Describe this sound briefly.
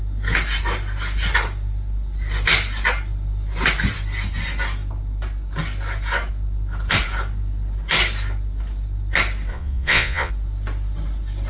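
Kitchen knife chopping bell peppers on a cutting board.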